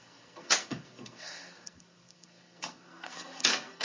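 A few sharp clicks and knocks, two close together about three-quarters of a second in and more near the end, over a low steady hum.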